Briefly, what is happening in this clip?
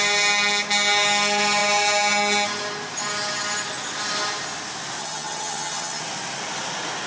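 Air horns of big-rig trucks passing in a convoy, sounded over and over.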